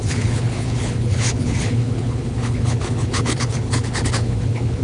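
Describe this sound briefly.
Mechanical pencil scratching on sketchbook paper in many quick, short strokes, over a steady low hum.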